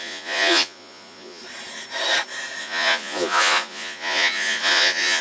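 Irregular rasping, hissing noises in short bursts of differing length, in audio played backwards.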